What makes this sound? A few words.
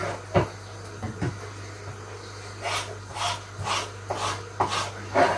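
frying pan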